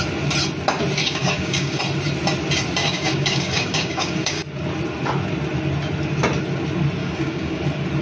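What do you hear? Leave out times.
Beaten eggs poured into hot oil in a steel kadai, sizzling, while a flat steel spatula stirs and scrambles them, scraping and tapping against the pan.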